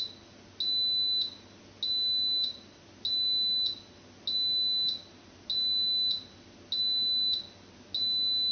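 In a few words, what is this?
pressure cooker beep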